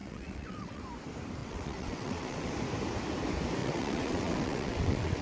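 Ocean surf washing up the beach, swelling to a peak about four and a half seconds in and then falling away, with wind rumbling on the microphone.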